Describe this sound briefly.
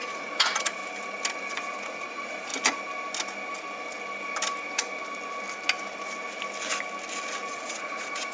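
Scattered sharp metal clicks and knocks of a hand tool working a bolt on a bracket, over a steady two-tone electrical whine.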